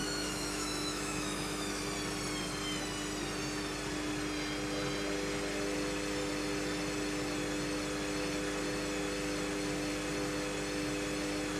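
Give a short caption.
Bush WMNSN612W washing machine spinning its drum at speed.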